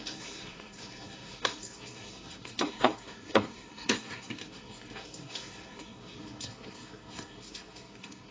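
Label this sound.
cutlery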